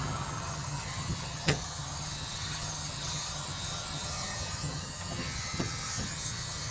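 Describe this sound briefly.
Electric hair clippers running with a steady buzz during a haircut, with scattered sharp clicks now and then.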